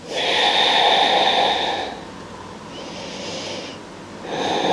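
A woman's slow, audible breathing while she holds a yoga twist: a louder breath lasting about two seconds, a softer one after it, and another starting near the end.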